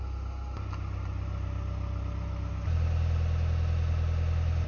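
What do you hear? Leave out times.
Scion FR-S's 2.0-litre flat-four boxer engine starting, running as the car pulls forward out of a garage, and getting louder as it nears.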